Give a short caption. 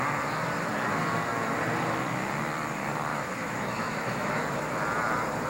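Several racing ATV engines buzzing and revving up and down as the quads climb the dirt track, heard at a distance.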